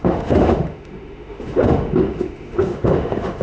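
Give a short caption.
Cardboard board-game box insert and card decks being handled: about five light knocks of cardboard on cardboard, with soft scraping and rustling between them.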